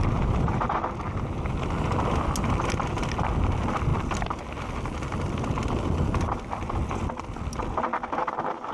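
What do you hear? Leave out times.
Wind buffeting an action camera's microphone on a fast mountain-bike descent, over tyres rolling on dirt singletrack and short clicks and rattles from the Santa Cruz Bronson bike.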